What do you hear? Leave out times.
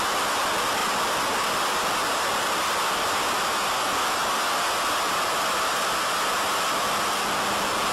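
Steady loud rushing hiss of airflow over the onboard FPV microphone of a BTE Delta Vortex flying wing in flight, with a faint electric motor tone drifting slowly up and down in pitch.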